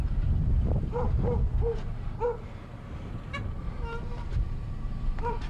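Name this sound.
dog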